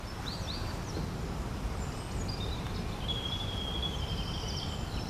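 Low, steady wind rumble on the microphone, with small woodland birds calling over it: a few short falling chirps about half a second in, then a long, thin, high call through the middle.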